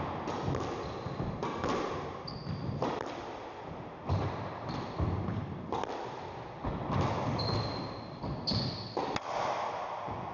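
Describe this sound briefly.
Squash rally: the ball smacking off rackets and the front wall in quick sharp hits, with short high squeaks of court shoes on the wooden floor, echoing in the enclosed court.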